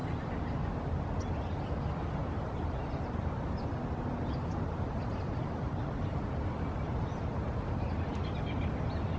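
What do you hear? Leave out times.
Steady low rumble of background engine noise with a faint hum, and faint scattered chirps of small birds.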